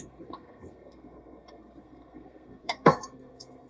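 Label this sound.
spatula scraping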